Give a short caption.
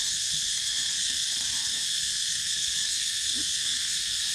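Steady high-pitched insect chorus, several shrill tones droning together without a break.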